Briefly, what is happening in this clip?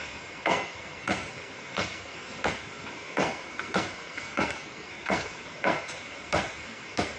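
Machete strikes chopping into a tree trunk.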